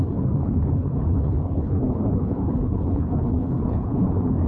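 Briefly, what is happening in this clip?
Steady, loud low rumbling noise with no clear pitch.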